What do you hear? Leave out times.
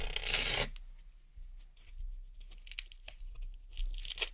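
Velcro hook-and-loop pieces being peeled off one by one: three crisp tearing rips.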